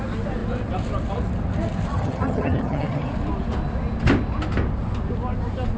Green Market, Marktpl., Hamm, Germany - walking along stalls
walking East to West along the stalls, beginning in Oststr.
fewer stalls, fewer shoppers than other wise, every one waiting patiently in queues, chatting along…
Nordrhein-Westfalen, Deutschland, 2 April